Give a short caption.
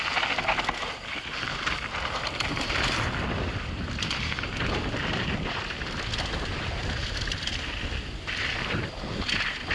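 Giant Reign 27.5" full-suspension mountain bike descending fast on loose hard-pack: steady wind rushing over a helmet-mounted GoPro, tyres crunching over loose dirt and gravel, and the bike rattling and knocking over rocks and roots.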